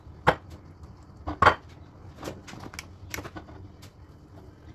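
Utensils knocking against a plate or dish: a handful of short, sharp clicks and knocks, the two loudest about half a second and one and a half seconds in.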